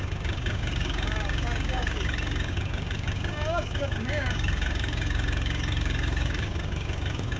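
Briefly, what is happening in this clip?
Backhoe loader's engine running under load as its bucket pushes a box truck body up onto a trailer.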